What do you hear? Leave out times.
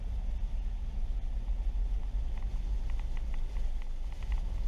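Car driving through a flooded street, heard as a steady low rumble from inside the car with scattered light ticks.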